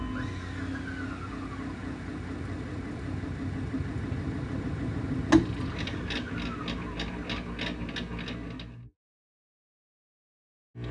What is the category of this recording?
Sound effects > Other mechanisms, engines, machines